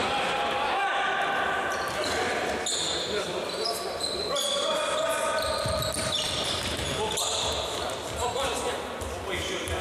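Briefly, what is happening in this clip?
A futsal ball being kicked and bouncing on a wooden sports-hall floor, with players' voices calling out, all echoing in a large hall.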